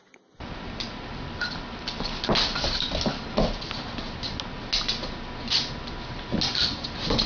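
A dog moving about on a hardwood floor with its toys: irregular sharp clicks and knocks over a steady hiss. These start after a brief low sound and about a second of silence.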